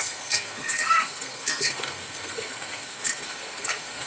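A metal slotted spatula scraping and knocking against a pan as chicken pieces are stirred, in irregular strokes over a steady sizzle of frying.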